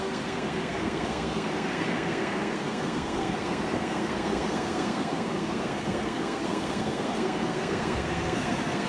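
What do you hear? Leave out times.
New York City subway 7 train of R188 cars moving along the station platform, a loud steady rumble of wheels and traction motors.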